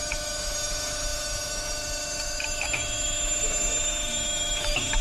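Steady electrical hum from a powered-up hydraulic hose swaging machine, with a few light metallic clicks about two and a half seconds in and again near the end as a crimping die is drawn out of the die head with its handling tool.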